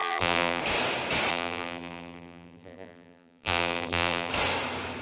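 Hammer blows against a window frame, two sets of three strikes about half a second apart, each ringing on in the bare, empty room.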